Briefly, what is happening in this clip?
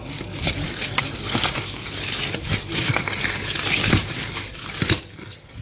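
Hands scraping and rustling through dry, stony soil while digging out a sweet potato.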